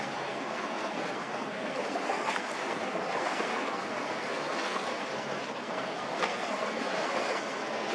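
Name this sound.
water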